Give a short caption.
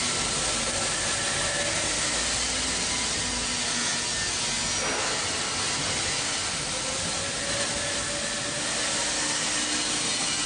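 CHIRON gantry-type milling machine running: a steady hiss and hum with a faint steady tone and a few slow rising-and-falling whines.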